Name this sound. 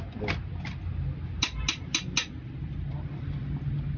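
injector parts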